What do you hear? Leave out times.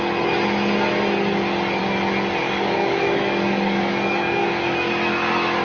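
An electric power tool's motor running steadily with a high whine, its load rising and falling.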